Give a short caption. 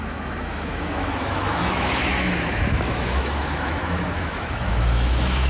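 Road traffic on a city street.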